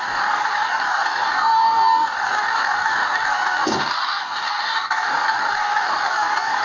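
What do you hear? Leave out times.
Miniature 1/72 RC Tiger tank running: its small gear motors whir and plastic tracks rattle steadily.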